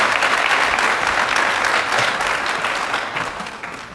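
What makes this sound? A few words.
audience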